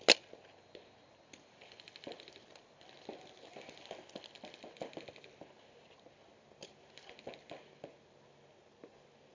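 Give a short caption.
Paintball markers firing.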